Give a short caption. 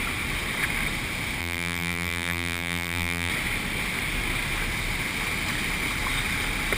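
Steady rush of whitewater around a kayak paddling through fast river current.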